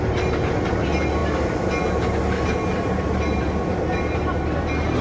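EMD GP11 diesel switcher-road locomotive rolling slowly past close by, its diesel engine running with a steady low hum, and wheels clicking now and then over rail joints.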